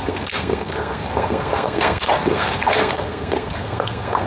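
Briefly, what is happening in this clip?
A man chewing and lip-smacking a mouthful of rice and sauce eaten by hand.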